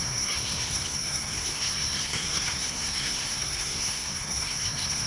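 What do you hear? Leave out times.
Crickets chirping steadily in the night, faint, with repeated pulses of chirping over a continuous high trill.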